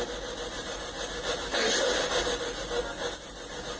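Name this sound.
breathing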